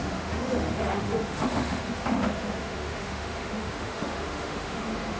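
Steady low hum and hiss of background noise, with faint voices and a few soft knocks in the first two or three seconds.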